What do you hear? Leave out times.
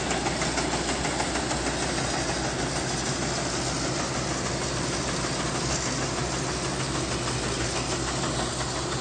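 Rice combine harvester running as it cuts and threshes, its engine and threshing machinery making a steady, dense mechanical rattle.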